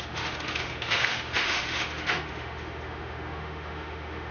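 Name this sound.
bag and stirring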